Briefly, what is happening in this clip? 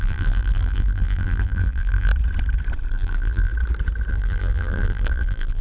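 Mountain bike ridden fast downhill, heard through a camera mounted directly on the bike.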